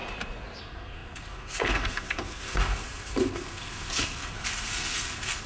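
A few sharp knocks and thumps, the loudest about one and a half seconds in and two more within the next second and a half, then lighter clicks and rustling: boxes being handled and unloaded at a car's open rear hatch.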